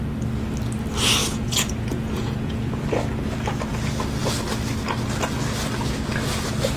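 Close-miked chewing and wet mouth sounds from eating a lettuce-wrapped burger, with two brief smacks about a second in, over a steady low hum.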